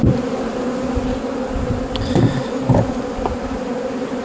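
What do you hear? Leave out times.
Honeybees in an open hive humming steadily at one low pitch, with a few sharp knocks.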